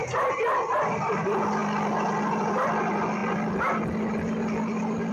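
A motorcycle engine running at a steady idle, a low even hum that stops abruptly near the end.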